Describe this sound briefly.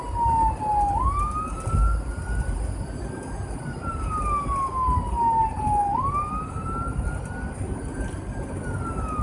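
Emergency vehicle siren in wail mode, heard from inside the responding vehicle's cab: the pitch climbs quickly.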